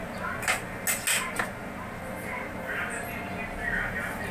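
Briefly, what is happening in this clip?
A man handling a drinking glass and sipping from it.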